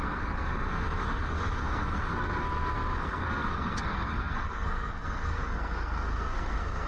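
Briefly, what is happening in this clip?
Go-kart engine running at racing speed, its note drifting up and down through the corners, heard from an onboard camera with a heavy low rumble of wind and spray on the microphone.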